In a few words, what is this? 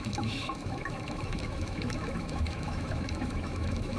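scuba bubbles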